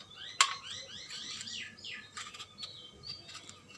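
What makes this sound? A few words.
birds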